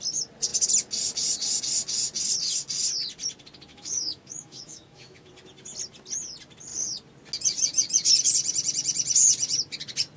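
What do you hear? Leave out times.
Sunbird singing in long runs of rapid, high-pitched twittering and trills.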